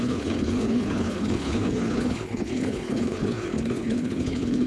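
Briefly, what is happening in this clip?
Off-road motorcycle engine running under load on a rough trail, its pitch rising and falling continually with the throttle.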